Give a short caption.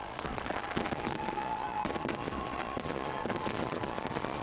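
Fireworks display going off, a quick run of sharp bangs and crackles over a steady background din.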